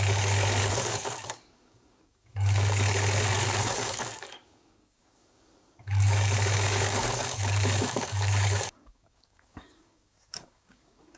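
Singer semi-industrial sewing machine running in three bursts of a couple of seconds each as it stitches a long seam, with a steady low motor hum. The last burst has two short stops. Afterwards there are only small clicks and rustles.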